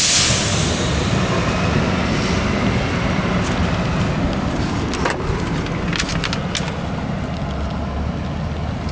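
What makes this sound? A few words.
car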